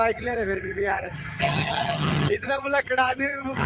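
Men's voices talking by a road, with a short burst of motor vehicle noise about halfway through.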